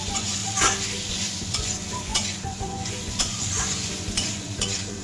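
A metal spatula stirring and scraping potatoes and spice paste around a metal kadai over a steady sizzle of frying. Sharp scrapes of the spatula against the pan come about once a second. The potatoes are being fried down (koshano) in the masala.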